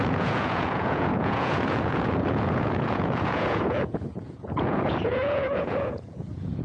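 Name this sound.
wind noise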